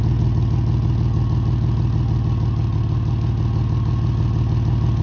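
Car engine running steadily with an exhaust leak: a loud, deep rumble from the exhaust with fast, even pulsing.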